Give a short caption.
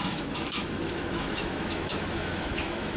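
Dog pyramid toy being knocked about.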